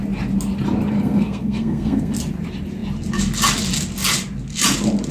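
Small dogs whining softly. From about three seconds in come several loud, short crinkles of a packet being handled: the rustle the dogs know as the signal for treats.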